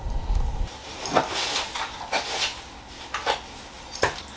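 A heavy low thump, then a string of sharp, irregular knocks and clacks from hard-soled leather derby shoes being handled and put on over a wooden floor.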